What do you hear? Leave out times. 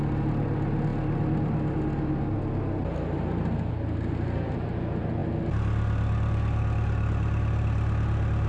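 Old tractor's engine running steadily while it pushes a manure scraper along a concrete barn alley.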